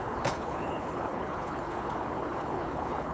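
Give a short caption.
Steady outdoor rushing noise, even in level throughout.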